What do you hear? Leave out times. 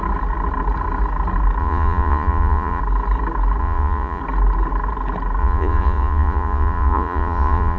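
Mongoose Argus fat-tyre bike riding along a gravel road, heard from a bike-mounted camera: steady wind rumble on the microphone and tyre noise.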